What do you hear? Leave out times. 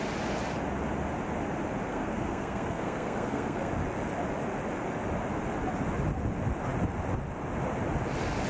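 Surf breaking on a sandy beach: a steady wash of waves.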